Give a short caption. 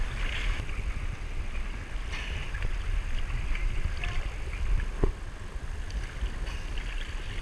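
Sea water sloshing and lapping against a camera held half-submerged at the surface.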